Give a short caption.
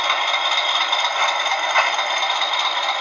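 Sound-decoder recording of a Class 20 diesel's English Electric engine running, played through a Bachmann model locomotive's small speaker: a steady, thin, rattly engine sound with no bass.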